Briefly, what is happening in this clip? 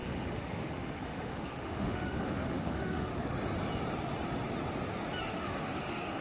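Ocean surf breaking and washing up the beach in a steady rush.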